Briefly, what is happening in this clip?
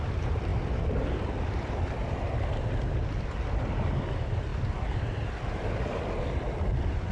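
Ocean swell surging and washing against a sandstone rock ledge, with steady wind rumble on the microphone.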